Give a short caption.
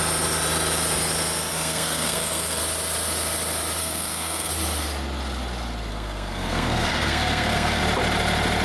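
A portable band sawmill's engine runs steadily under load while the band blade cuts a board off a cant.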